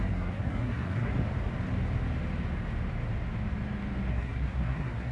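Steady low engine drone and road noise heard from inside a slow-moving car, with a diesel truck running just ahead.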